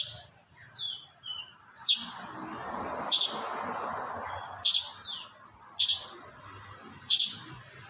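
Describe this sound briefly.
A caged kurincang calling.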